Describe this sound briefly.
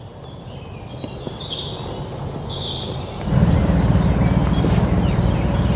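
Small birds chirping in short, scattered high calls.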